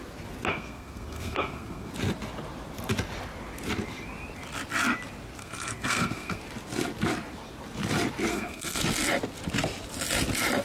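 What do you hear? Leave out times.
Fresh leafy herbs and greens being handled, leaves rustling and crinkling in irregular bursts, with scattered sharp knocks.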